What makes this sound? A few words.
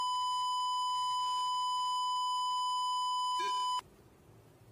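censor beep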